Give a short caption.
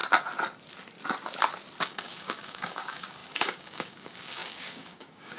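Clear plastic film crinkling and tearing as it is cut and pulled off a small plastic measuring cup, with irregular sharp crackles.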